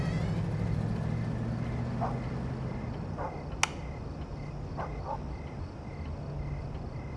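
Night-time indoor ambience with a cricket chirping in a steady repeating pattern over a low hum. A single sharp click comes about three and a half seconds in as a door is pushed open.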